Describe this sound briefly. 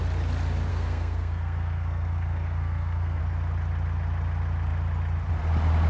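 Narrowboat's engine running steadily while cruising, a low even chug.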